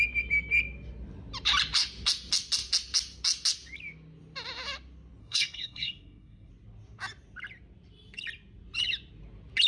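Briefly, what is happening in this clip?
Budgerigar chirping and warbling: a string of short pitched notes.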